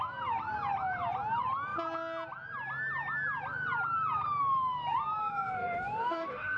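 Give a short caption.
Emergency-vehicle sirens in a slow wail.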